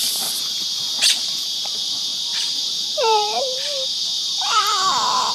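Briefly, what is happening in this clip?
Steady high-pitched drone of insects.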